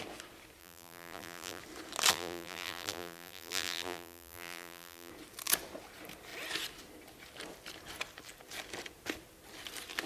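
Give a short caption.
Handling noise of a fabric softbox being stretched over an LED panel's frame: intermittent rustling and crinkling of the fabric, with scattered sharp clicks and knocks from the frame rods.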